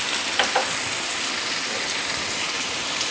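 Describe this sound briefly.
Tomato-and-green-chilli masala sizzling steadily as it fries in a nonstick kadai on a gas burner.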